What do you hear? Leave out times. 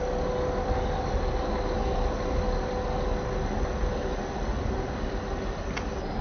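Steady drone of railway locomotives running at a standstill or at a distance, with two steady tones over a low rumble.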